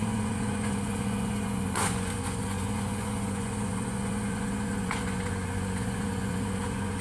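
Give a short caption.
Caterpillar D6R XL crawler bulldozer's diesel engine running as the machine tracks down a muddy slope.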